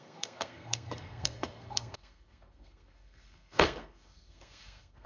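A skipping rope slaps a tiled floor about twice a second, then stops. A little before four seconds in, a foam exercise mat is flung down onto a laminate floor with one loud slap.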